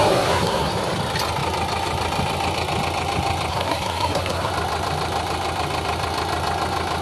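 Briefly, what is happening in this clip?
Sonalika DI 750 tractor's diesel engine and rotavator working the soil, a loud steady churning run.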